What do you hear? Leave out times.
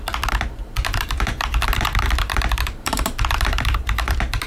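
Steady, fast typing on an NK65 Entry Edition mechanical keyboard with lubed Gazzew Boba U4T 62g tactile switches and MT3 keycaps, recorded up close. The keystrokes come in a dense, even stream.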